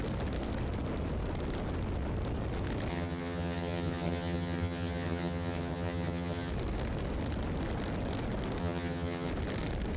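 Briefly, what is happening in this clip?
Wind buffeting the microphone of a camera mounted on a road bike's handlebars as it descends a steep hill.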